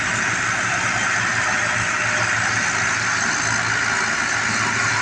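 Diesel engines of two Ford tractors in tandem running hard under heavy load, hauling a loaded sugarcane trolley; a loud, steady engine noise with no let-up.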